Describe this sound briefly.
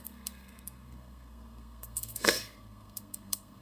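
A coin scraping and clicking against a plastic fidget spinner's finger pad as it is pried at: scattered small clicks.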